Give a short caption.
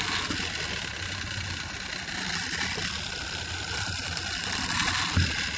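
Clockwork mechanism and chain drive of a c.1890 Roullet & Decamps walking leopard automaton running.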